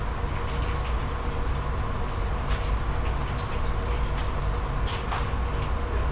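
Steady low rumble and hum of room noise, with a few faint clicks.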